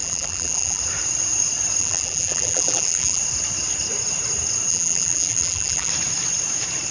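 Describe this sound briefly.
Night insect chorus: several steady high-pitched trills at different pitches running together without a break.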